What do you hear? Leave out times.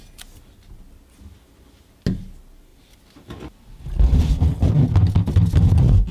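A few light knocks and clinks as objects are picked up and set down.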